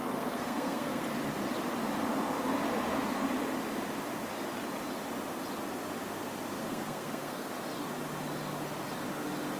Soundscapes > Urban
Splott - Ambience Plane Cars Birds - Railway Street
fieldrecording, splott, wales